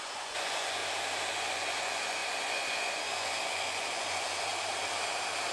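Steady whirring noise of a workshop power tool running, growing louder about half a second in.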